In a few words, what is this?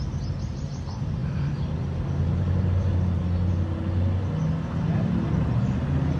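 engine rumble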